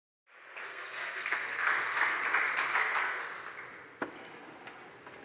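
Audience applauding, swelling up and then dying away, with a single sharp knock about four seconds in.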